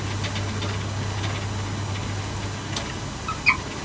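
Felt-tip marker writing on a whiteboard: faint strokes, with a few short squeaks of the tip near the end, over a steady low hum.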